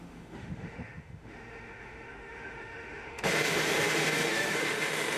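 Ford Escape 1.6-litre engine idling with a rapid metallic knock, faint at first as heard from inside the cabin, then much louder from close at the engine bay about three and a half seconds in. The knock comes with the A/C on and is traced to a cracked flex plate.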